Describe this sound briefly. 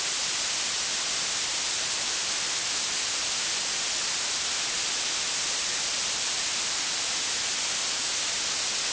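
Loud, steady static hiss with nothing else audible: the lecture recording's audio signal has dropped out, leaving only noise.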